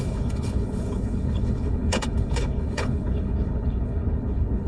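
Steady low rumble of a car's engine and road noise heard from inside the cabin, with a few short clicks about two and three seconds in.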